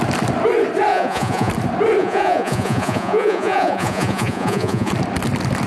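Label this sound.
crowd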